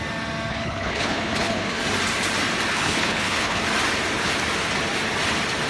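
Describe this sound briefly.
Fully automatic horizontal hydraulic baler running: a steady hum from its motor and hydraulic pump under a constant noisy din of the machine working.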